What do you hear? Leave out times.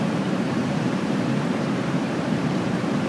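Steady rushing noise of an indoor swimming pool hall, with no distinct splashes or other events standing out.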